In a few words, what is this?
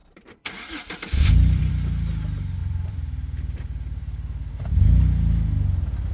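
car engine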